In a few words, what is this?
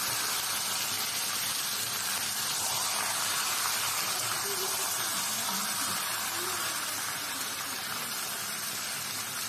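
frying food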